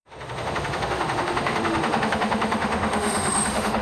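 An engine idling with an even, rapid pulse, fading in after a moment of silence. A brief high hiss comes a little after three seconds in.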